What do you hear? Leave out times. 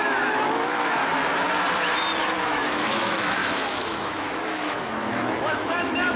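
A pack of winged sprint cars racing on a dirt oval, their V8 engines rising and falling in pitch as they go through the turns and down the straights.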